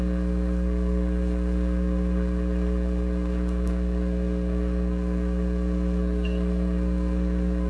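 Steady electrical mains hum, a low buzz with many overtones, with a few faint clicks partway through.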